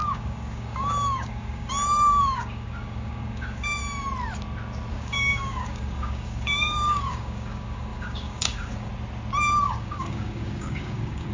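Cat meowing: seven high-pitched meows, each rising then falling in pitch, spaced a second or two apart, the longest and loudest about two seconds in. A single sharp click about eight and a half seconds in.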